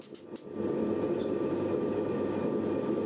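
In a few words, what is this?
hydraulic jack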